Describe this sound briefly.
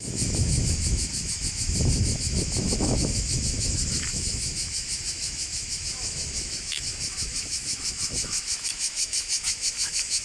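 Insects chirring in a fast, even pulse over gusts of wind buffeting the microphone.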